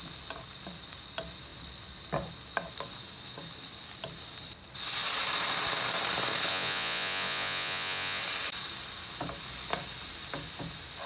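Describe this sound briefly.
Diced speck sizzling as it fries in a hot frying pan, with light taps and scrapes of stirring.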